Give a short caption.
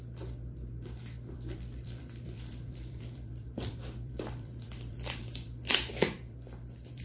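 Scissors snipping and scraping through packing tape and plastic wrapping on a parcel, with crinkling and tearing of the plastic.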